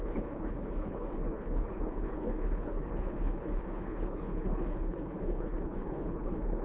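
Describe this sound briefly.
Steady low rumbling background noise.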